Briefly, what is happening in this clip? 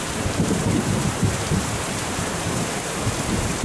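Steady rain hiss with low thunder rumbling.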